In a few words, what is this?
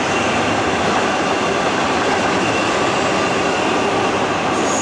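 freight train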